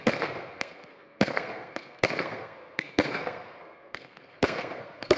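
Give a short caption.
Fireworks display: a ground-launched battery firing shot after shot.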